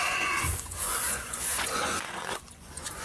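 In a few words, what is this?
handling noise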